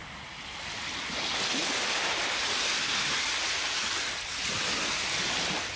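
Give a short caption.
Ocean surf washing in, swelling and falling back several times.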